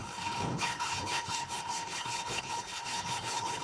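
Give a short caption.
Rhythmic scraping strokes of a hand tool working a small steel pin held in a vise.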